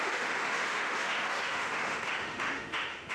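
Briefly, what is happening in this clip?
Theatre audience applauding.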